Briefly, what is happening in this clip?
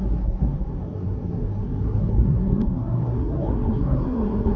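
Car engine and road noise heard from inside the cabin while driving, a steady low rumble.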